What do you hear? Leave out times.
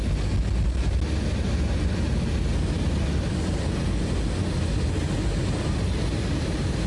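Steady low engine rumble that holds at an even level throughout.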